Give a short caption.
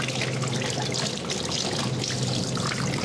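Water spraying from a handheld salon shower head as a person's hair is rinsed over a shampoo basin: a steady hiss and splash that swells and eases a little as the spray moves over the head.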